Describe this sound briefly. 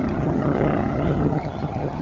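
Bölkow Bo 105 helicopter in flight at a distance, its rotor and twin turbine engines heard as a continuous, uneven low sound.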